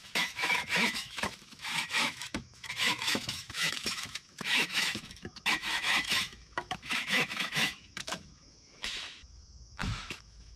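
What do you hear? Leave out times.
Bow saw cutting through dry dead branches in runs of quick back-and-forth strokes. Between the runs come a few single wooden knocks.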